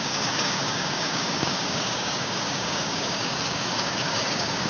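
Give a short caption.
Steady rushing hiss from an electrical transformer fire as firefighters put water on it.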